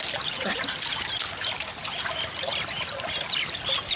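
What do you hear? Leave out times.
Water trickling and gurgling in a small roadside ditch, a faint steady bubbling with a few sharp ticks.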